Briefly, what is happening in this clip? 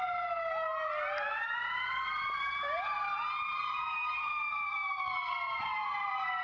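Several fire truck sirens wail at once, out of step with one another, so their rising and falling tones overlap and cross.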